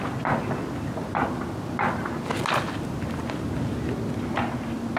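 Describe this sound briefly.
A baseball bat hitting pitched balls in batting practice: sharp cracks at irregular intervals.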